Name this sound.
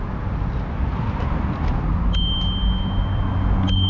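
bicycle bell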